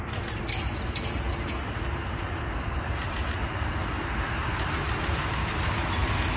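Low, steady rumble of Queensland Rail's Electric Tilt Train approaching from far off, mixed with wind on the microphone. Several runs of quick sharp ticks come through, the longest an even run of about six a second near the end.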